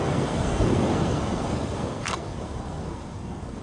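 Sea surf breaking and washing over coastal rocks, with wind on the microphone, as a steady rushing noise. A single sharp click about two seconds in, after which the surf sounds quieter.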